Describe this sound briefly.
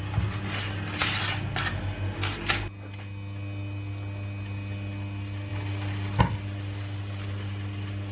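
Electric glass-top hob heating a frying pan.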